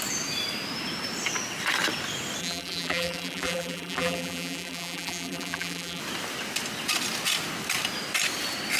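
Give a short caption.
Steel hoe blade striking stony soil.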